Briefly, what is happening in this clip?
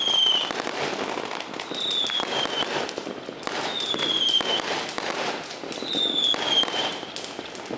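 A long string of firecrackers set off for the Jade Emperor worship, crackling densely and without a break.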